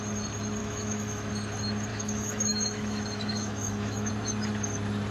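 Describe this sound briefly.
Caterpillar D6R XL bulldozer at work, its diesel engine running steadily, over a faint high whine.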